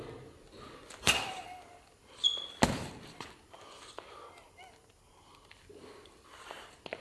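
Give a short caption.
Boxing-glove punches landing on hand-held focus mitts: three separate sharp smacks.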